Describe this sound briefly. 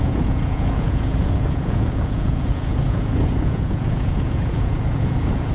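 Bajaj Avenger 220 motorcycle's single-cylinder engine running steadily while riding, with continuous road and wind noise.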